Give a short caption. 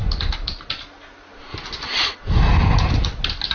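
Typing on a computer keyboard: rapid runs of keystrokes broken by a few short pauses.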